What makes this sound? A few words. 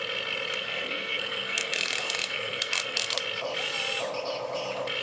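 RC excavator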